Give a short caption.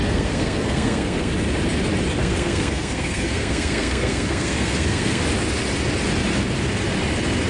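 Freight train of tank cars rolling past close by: a loud, steady rumble of steel wheels on the rails.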